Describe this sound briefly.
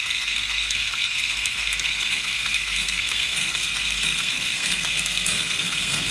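Wooden ROKR model steam traction engine running with its chimney venting vapour: a steady hiss.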